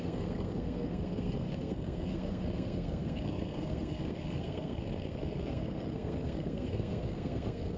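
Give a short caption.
Open-wheel Formula race car's engine running hard at speed, heard from a camera mounted on the car, its pitch rising and falling with throttle and gear changes, under heavy wind rumble on the microphone.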